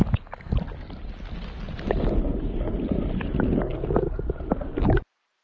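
Lake water splashing and slapping around a smallmouth bass as it is released at the waterline, then the muffled gurgling rumble of water against a camera dipped underwater. The sound cuts off suddenly near the end.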